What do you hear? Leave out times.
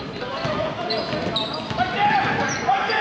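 A basketball dribbled on a hardwood gym floor, with sneakers squeaking in short high chirps as players cut and stop.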